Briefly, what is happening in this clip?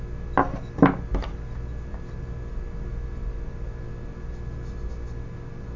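Carving knife cutting chips from a basswood block: scattered light clicks and taps of blade on wood.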